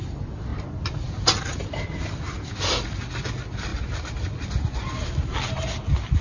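A few faint clicks and knocks of metal hand tools being handled and set down, over a steady low rumble.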